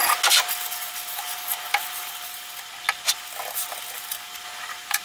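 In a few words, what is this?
knife sharpener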